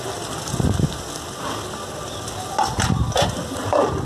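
Sliced onions sizzling in hot oil in an aluminium kadai, with a few sharp knocks of a spatula against the pan near the end.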